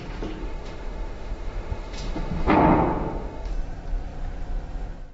Sound effects > Objects / House appliances
Bomb shelter door locking mechanism 1
In the basement of our apartment building, there is a bomb shelter with heavy metal doors, kind of like submarine doors. This is the sound of its locking mechanism.
closing, door, doors, heavy, metal, opening, shelter